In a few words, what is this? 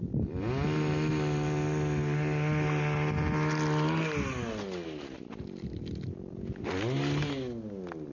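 chainsaw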